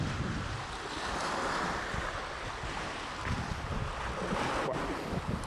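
Wind buffeting the microphone over small waves lapping against the shore, with a short squeak about five seconds in.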